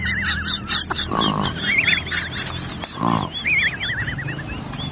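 A dog growling steadily, with high wavering whines, while it mouths a hard round ball. Two louder rough grunts come about one and three seconds in.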